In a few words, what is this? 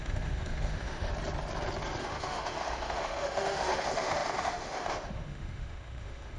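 jeep engine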